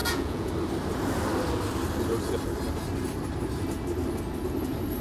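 Passenger train running at speed: a steady loud rumble and rattle of the carriages, with a couple of sharp clacks near the start. Road traffic runs alongside on the bridge's adjacent road deck.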